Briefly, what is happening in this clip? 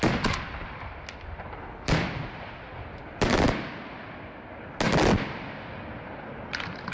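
Fireworks display: aerial shells and launches going off in loud, irregular bangs, about a dozen of them.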